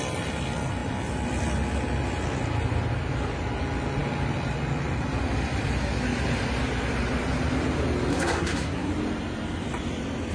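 Steady low rumbling background noise, with a sharp knock about two thirds of the way through and another near the end, from a large knife striking a wooden chopping block while cutting a fish.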